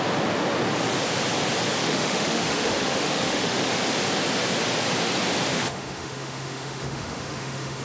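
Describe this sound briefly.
Heavy steel rolling-mill machinery making a loud, even rushing noise, its character changing abruptly several times.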